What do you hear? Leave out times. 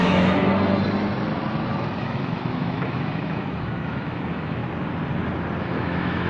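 Road traffic.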